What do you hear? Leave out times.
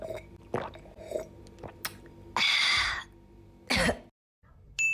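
Several quick gulps of a drink from a glass.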